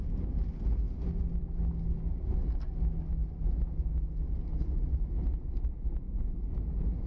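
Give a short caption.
Cabin noise of an Airbus A320 rolling along the runway after landing: a steady low rumble from the wheels and engines.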